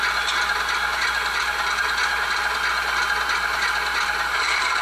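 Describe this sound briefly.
Diesel engine sound of an ALCO 244 prime mover, with a high turbocharger-like whine, played by a QSI sound decoder through the small speaker of an HO-scale locomotive that is standing still.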